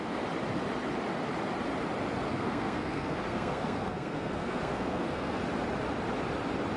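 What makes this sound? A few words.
running water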